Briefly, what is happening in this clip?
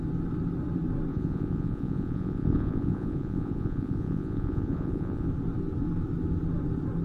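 Steady low rumble and hum inside the cabin of an Airbus A320.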